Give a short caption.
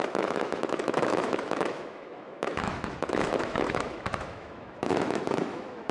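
Aerial fireworks bursting into crackling stars.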